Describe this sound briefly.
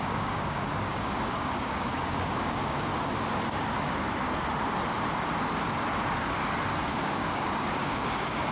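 Steady road traffic noise from cars moving through a city intersection: engine hum and tyre noise on the road surface.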